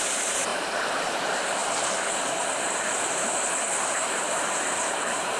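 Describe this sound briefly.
A high, wide waterfall running, its falling water making a steady rush of noise.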